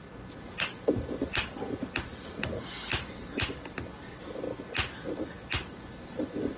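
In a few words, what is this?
squishy toy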